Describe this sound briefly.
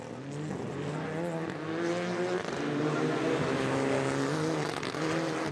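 Mitsubishi Lancer Evolution rally car's turbocharged four-cylinder engine revving hard as it drives past, the pitch rising and falling repeatedly.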